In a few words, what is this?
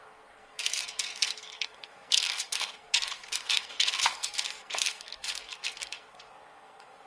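aluminium foil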